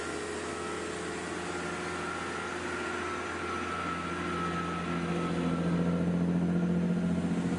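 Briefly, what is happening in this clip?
Class 158 diesel multiple unit pulling away from a station platform, its underfloor diesel engines droning steadily with a thin whine above.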